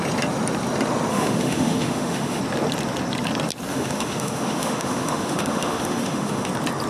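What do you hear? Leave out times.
Pour-over coffee brewing at a camp table: liquid pouring and trickling through paper drip filters into metal cups, over a steady hiss, with a few light clicks.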